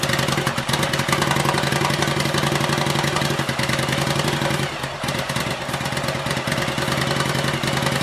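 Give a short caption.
1985 Yamaha Virago XV700's V-twin being cold-started on its electric starter.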